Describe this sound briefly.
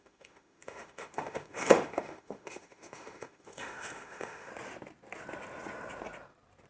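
Cardboard box being unpacked by hand: a knife slitting the packing tape, cardboard flaps crinkling and tearing, with a few sharp knocks.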